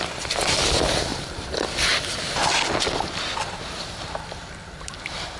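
Close splashing and sloshing of river water in several short bursts, with a sharp knock about one and a half seconds in, then quieter.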